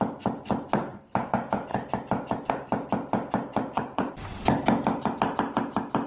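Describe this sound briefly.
Cleaver chopping onion on a wooden chopping board.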